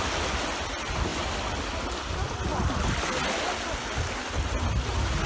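Small waves breaking and washing up the shore, swelling about every three seconds, with wind on the microphone.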